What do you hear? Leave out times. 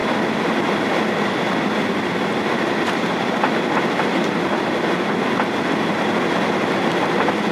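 Cabin noise of a Boeing 737-800 heard from a seat over the wing during the last of final approach and the landing: a steady roar of airflow and its CFM56 engines, with two thin high whine tones over it. It stays even throughout, with no marked change as the aircraft comes down onto the runway.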